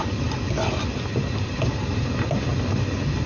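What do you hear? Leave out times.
Spatula stirring minced vegetables in a nonstick frying pan.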